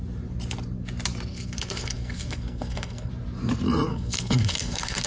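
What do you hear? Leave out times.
Foil wrapper of a Topps Chrome trading-card pack being torn open and crinkled by hand. A few light crackles come first.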